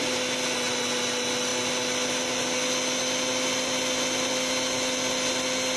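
Preethi Galaxy Plus mixer grinder's 750-watt motor running steadily with its juicer jar, blending watermelon chunks into juice: a loud, even whir with a steady hum.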